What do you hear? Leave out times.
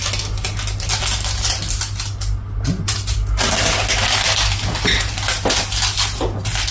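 Paper crinkling and rustling as it is folded over a small tray of set sweet.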